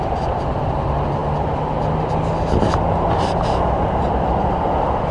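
Steady rumble of road traffic with a low engine hum that drops out a little past halfway, and a single sharp click about two and a half seconds in.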